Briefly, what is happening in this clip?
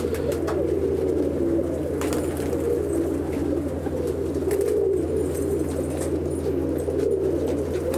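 A loft full of Andhra high-flying pigeons cooing together in a continuous, overlapping chorus, with scattered short clicks and scuffles among the cages.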